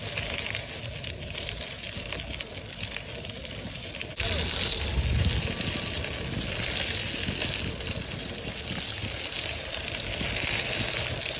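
Wind buffeting the microphone of a moving bicycle, with the rumble of tyres rolling over a dirt trail. The noise jumps louder about four and a half seconds in and cuts off suddenly just before the end.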